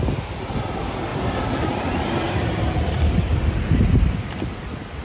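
Bus driving past on the road, its engine and tyre noise swelling and fading, with wind buffeting the microphone and a strong gust about four seconds in.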